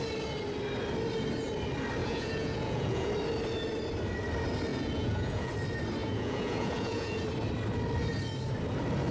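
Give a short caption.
Freight train cars rolling past with rail clatter and a steady, wavering wheel squeal.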